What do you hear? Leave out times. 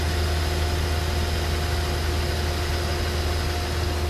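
Abrasive fast-wire CNC profile saw cutting a dense polyisocyanurate foam block.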